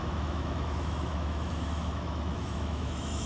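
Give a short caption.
Class 43 HST power cars' diesel engines drawing a train out of the station, a steady deep drone under the rumble of the coaches rolling past on the rails.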